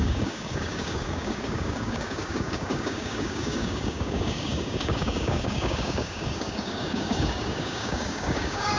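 Narrow-gauge Kangra Valley toy train running along the track: a steady rumble with irregular knocks from the wheels. About eight and a half seconds in, the locomotive's horn starts sounding a steady chord.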